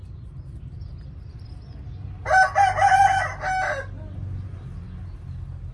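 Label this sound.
rooster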